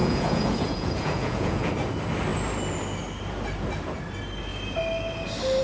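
Subway train running, heard from inside the car: a steady rumble and rattle, with thin, high wheel squeals coming and going.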